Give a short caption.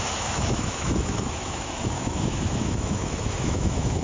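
Airbus A380's jet engines running as the airliner rolls along a flooded runway, mixed with gusty wind on the microphone and the rushing hiss of spray. The level swells and dips with the gusts.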